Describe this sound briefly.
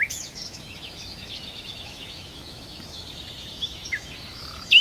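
Songbirds singing in the woodland, phrase after phrase of rapid repeated notes and trills, over a quiet steady background hiss.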